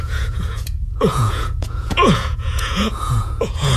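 A man gasping and panting in distress, with short cries that fall in pitch, several times in quick succession, over a steady low hum.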